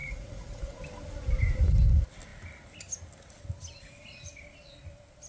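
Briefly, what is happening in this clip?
Wild birds chirping in scattered short calls over a steady faint hum.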